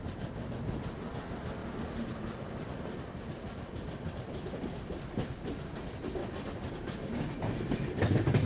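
Moving passenger train heard from an open coach doorway: steady rumble with wheels clattering over rail joints while a locomotive-hauled train passes on the next track. It gets louder about seven and a half seconds in.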